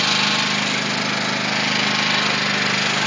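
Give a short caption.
Riding lawn mower's small engine running steadily as the mower drives along, a constant loud hum.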